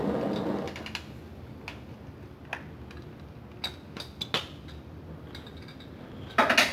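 Handheld butane blow torch burning with a steady rushing hiss that cuts out about a second in. A few light clicks and knocks follow, and near the end come two loud short bursts of noise.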